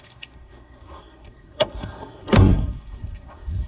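A Hummer H2's driver's door shut once with a single heavy slam about two and a half seconds in, a lighter click coming a moment before it.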